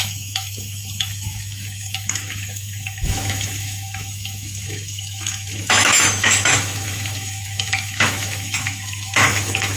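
Tempering spices (mustard seeds, cumin, fenugreek and curry leaves) frying in hot oil in a nonstick kadai. A faint sizzle is broken by scattered sharp pops and crackles as the seeds start to splutter, with a louder burst of crackling about five and a half seconds in and another near the end.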